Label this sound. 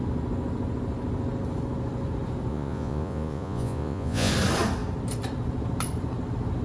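power tool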